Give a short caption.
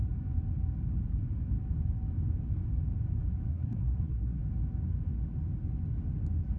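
Cabin noise of a Boeing 747-8 rolling on the ground, heard from a window seat on the upper deck. A loud, steady low rumble from the wheels and airframe runs under a steady high whine from its GEnx engines.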